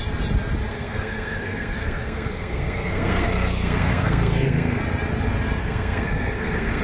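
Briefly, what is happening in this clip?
Road traffic heard from a moving vehicle: engines and tyres giving a continuous low rumble.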